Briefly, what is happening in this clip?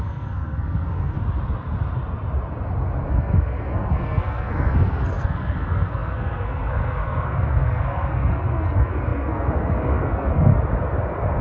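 Four-engined Airbus A340 airliner on final approach.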